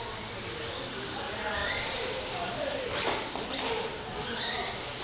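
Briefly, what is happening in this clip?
Echoing indoor hall noise with a murmur of distant voices and faint rising and falling whines of electric RC trucks on the track.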